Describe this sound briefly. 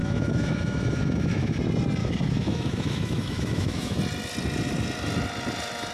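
Radio-controlled model helicopter in flight: a steady high whine from its motor and rotor whose pitch dips and rises a little as it manoeuvres.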